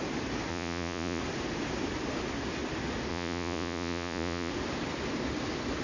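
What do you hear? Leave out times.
River water pouring over the crest of a low concrete dam spillway and churning below it: a steady, loud rush of falling water.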